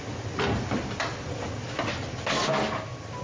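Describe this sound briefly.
A metal spatula scraping and tapping against a wok as fried rice with scrambled egg is stirred and tossed, over a low sizzle. The clicks come irregularly.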